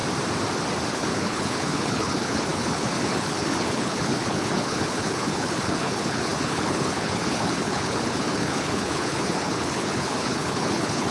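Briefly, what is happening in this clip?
Creek water rushing over rocks and small rapids, a steady, unbroken rush.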